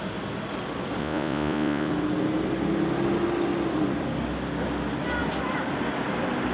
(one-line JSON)
{"title": "Volos, Greece - Metamorphosis Square in the afternoon", "date": "2016-01-13 17:06:00", "description": "Recordings of sounds on the ground floor from a 5th floor balcony. We can hear sounds from the street, a family in a park and noises from a small construction site across from them.", "latitude": "39.36", "longitude": "22.94", "altitude": "8", "timezone": "Europe/Athens"}